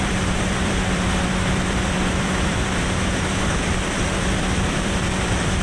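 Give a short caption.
Irvine 53 two-stroke glow engine of a Hangar 9 Pulse XT 40 model plane running at a steady pitch in flight, heard from the wing with heavy wind rush over the microphone.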